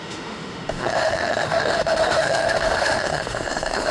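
Water glugging in a small plastic water bottle as it is drunk from, with air bubbling back in as a rapid, steady gurgle that lasts about three seconds. It is preceded by a faint click of the cap just before it starts.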